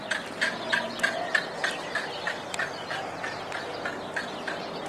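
A short high chirp repeated evenly, about three times a second, for some four seconds, over faint hoof sounds of a horse trotting on sand.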